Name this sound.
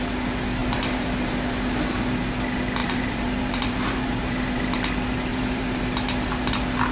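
computer mouse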